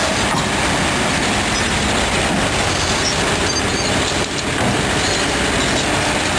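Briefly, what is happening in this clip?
Kobelco SK200 hydraulic excavator working: its diesel engine runs steadily under load while the steel bucket scrapes and drags through soil and stones, with a continuous scatter of small clanks and knocks.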